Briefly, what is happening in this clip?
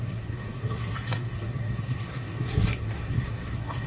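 A person chewing a bite of air-fried chicken drumstick, with soft wet mouth clicks and smacks scattered through, over a low steady hum. The chicken is tender.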